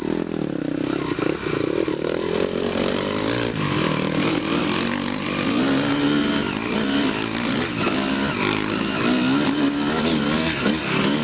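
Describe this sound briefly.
Off-road motorcycle engine heard from on the bike, its revs rising and falling steadily with the throttle over the trail.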